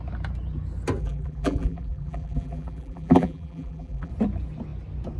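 Hard plastic knocks and clicks as the old coolant expansion tank and its hose are handled and tipped to drain coolant into a plastic drink bottle, with a handful of sharp knocks, the loudest about halfway through.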